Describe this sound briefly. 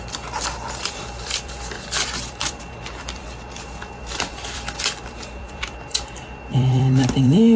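Colored pencil scratching on a paper tracker, with a few short low hums that rise in pitch.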